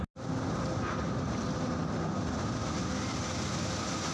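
Seawater washing and rushing across a ferry's car deck over a steady low rumble of the ship's machinery. The sound cuts out completely for a moment just after the start.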